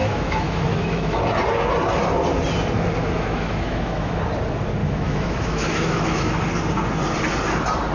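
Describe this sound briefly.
Demolition excavator running steadily while its hydraulic concrete crusher chews through a car-park wall, with occasional crunching of concrete and debris falling.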